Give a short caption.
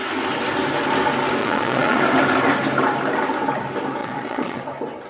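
Toilet flushing.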